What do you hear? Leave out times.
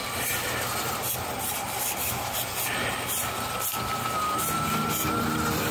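Axial SCX24 micro RC crawler's small electric motor and gearbox whining faintly as it crawls over rocks.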